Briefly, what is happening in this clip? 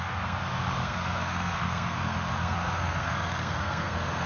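Paramotor trike's engine and propeller running steadily, slowly getting louder as it comes closer.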